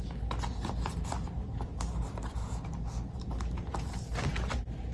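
Photocards being slid into clear plastic binder pocket pages: faint, scattered rustles and light clicks of handled plastic.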